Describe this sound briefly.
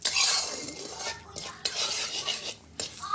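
Steel spatula scraping and knocking against a metal kadhai while stirring spices in hot oil, with a few sharp knocks and a light sizzle.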